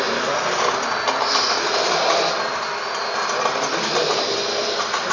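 Radio-controlled scale model excavator at work: a steady mechanical whir with rapid rattling clicks, and a brief hiss about one and a half seconds in.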